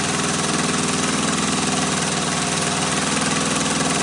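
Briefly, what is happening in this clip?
Predator single-cylinder go-kart engine idling steadily through a new 3-stage header pipe wrapped in a silicone header sock.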